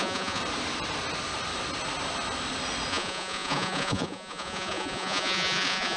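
Steam shrink-sleeve tunnel hissing steadily, with two sharp knocks about four seconds in. The hiss then dips briefly and swells again near the end.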